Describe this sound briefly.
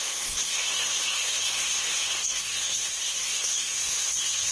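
Onions, green chillies and garlic sizzling in hot oil in a metal kadhai while a metal spatula stirs and scrapes them, with frequent sharp clicks of spatula on pan.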